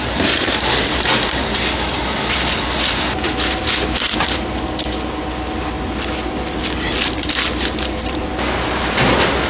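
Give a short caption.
Restaurant kitchen food preparation: irregular bursts of crackling and rustling over a steady machine hum.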